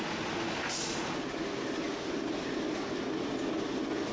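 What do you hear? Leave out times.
Steam locomotive (a BR Standard Class 2 2-6-0 fitted with a Giesl ejector) running with a steady rumble, hiss and hum.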